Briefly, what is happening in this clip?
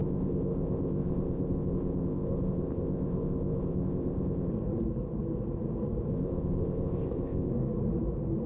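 Steady wind rumble on the microphone of a camera moving at speed down a road, mixed with steady road noise from the vehicle it rides on.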